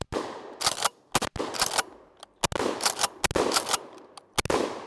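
Mossberg Maverick 88 12-gauge pump-action shotgun firing birdshot: five shots about a second apart, each with an echo trailing off, and the pump action racked with a quick clack-clack between shots.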